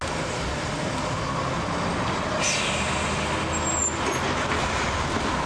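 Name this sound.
bus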